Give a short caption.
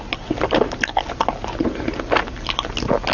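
Close-miked eating sounds of a person biting into and eating ice cream.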